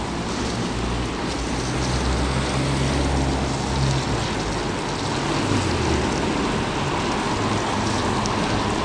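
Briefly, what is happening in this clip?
Steady rushing noise of a bicycle-mounted camera moving along a wet street: wind on the microphone and tyre hiss on the wet road.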